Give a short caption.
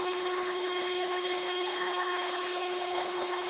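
Router in a router table running at full speed with a steady high whine, together with the rushing of the shop vacuum hosed to its dust port. The vacuum has switched itself on with the router through a tool-activated auto-start outlet.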